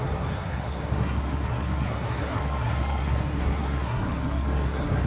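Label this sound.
engine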